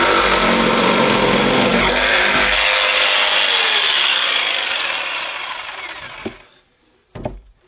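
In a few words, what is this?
jigsaw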